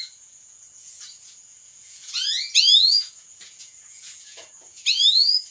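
Domestic canary giving short, fast-rising chirp calls in three bursts, the loudest in the middle. A faint steady high whine sits underneath.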